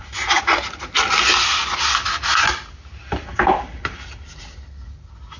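Cardboard and plastic packaging handled as a phone case is slid out of its box: a rubbing, sliding rustle lasting over a second, with a few soft knocks and taps before and after.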